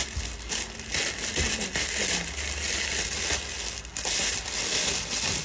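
Clear plastic garment bag crinkling and clothing fabric rustling in irregular bursts, as a pair of trousers is pulled off and a new outfit is taken out of its plastic packaging.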